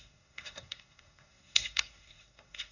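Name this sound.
hex key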